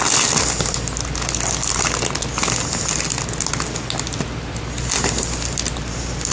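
Thin plastic zip bag crinkling faintly as a ballpoint pen pokes holes in it, a louder rustle about half a second in and scattered small crackles after.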